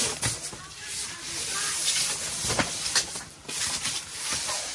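Flattened cardboard boxes being handled and shifted, rustling and scraping, with a few sharp knocks spread through.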